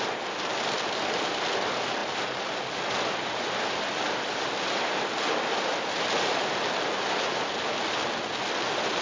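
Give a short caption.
Heavy thunderstorm rain pouring steadily, a dense even hiss that never lets up.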